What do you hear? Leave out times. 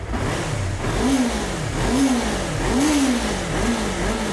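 Yamaha R3's parallel-twin engine idling.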